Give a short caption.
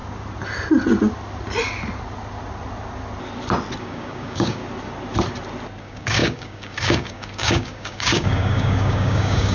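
Sliced pork frying in a non-stick pan on an induction hob.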